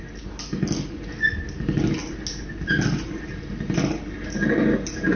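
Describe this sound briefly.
Hand-cranked pasta machine turning, its cutter rollers slicing a sheet of ramen dough into noodles.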